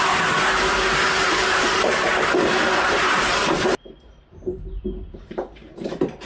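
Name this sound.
power tool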